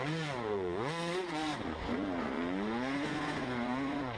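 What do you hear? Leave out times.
Dirt bike engine heard close up from the rider's helmet, revving up and down over and over as the throttle is worked.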